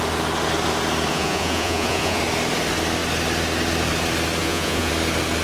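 Steady drone of a light aircraft's piston engine and propeller in level formation flight, heard from inside the cockpit, with air rushing over the airframe.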